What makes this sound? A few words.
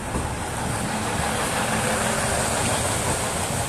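diesel railcar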